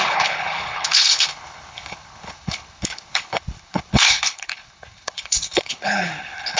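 Metallic clicks of a Remington M1903A3 bolt-action rifle being loaded from a five-round stripper clip: a quick cluster of clicks about a second in, and single sharp clacks past four seconds and again about a second later. A loud gunshot from a neighbouring shooter rings out at the very start, trailing off over about a second.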